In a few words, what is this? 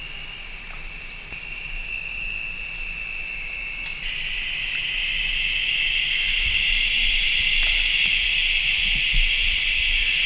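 bow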